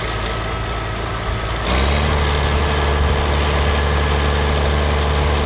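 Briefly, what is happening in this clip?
IFA W50LA truck's four-cylinder diesel engine pulling under load as the truck climbs rough sandy ground, a steady deep drone.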